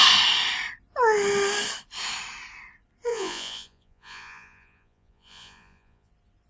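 A young woman's voice catching her breath after laughing: about six sighing exhales, some with a little voice in them, each quieter than the last, dying away about a second before the end.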